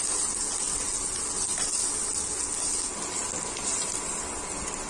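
Spice masala of onion, garlic, ginger and chilli paste sizzling in oil in a kadai as it is fried down, a steady sizzle with a metal spatula stirring and scraping through it a few times.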